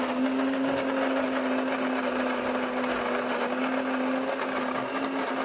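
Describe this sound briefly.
Coffee maker's built-in grinder running and grinding coffee beans: a noisy, steady motor whir with an even hum.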